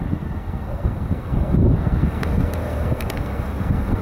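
Wind buffeting the camera microphone: an uneven low rumble that swells and eases, with a few faint ticks in the second half.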